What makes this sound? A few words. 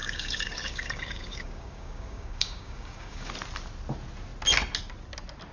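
sound effects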